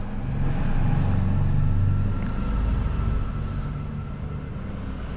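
Low rumble of a road vehicle passing by, swelling about half a second in and slowly fading, with a faint thin whine in the middle.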